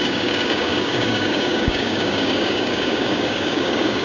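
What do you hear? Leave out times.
Bajaj REX 500 W mixer grinder's motor running loud and steady on its first speed, its stainless steel jar wet-grinding coriander, tomato and peanuts with a little water into chutney.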